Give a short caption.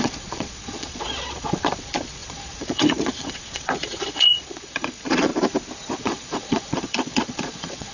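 Scattered metallic clicks and taps.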